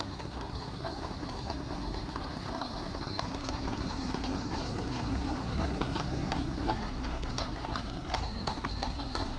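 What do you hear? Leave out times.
Hooves of a group of walking horses clip-clopping on a paved road, the irregular hoofbeats growing denser and louder.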